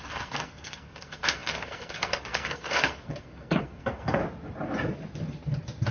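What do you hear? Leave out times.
A bag of stuffing mix being worked open by hand, its material crinkling and rustling in irregular sharp crackles.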